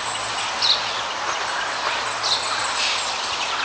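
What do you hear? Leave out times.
Birds chirping and calling repeatedly, short quick notes, over a steady hiss of background noise.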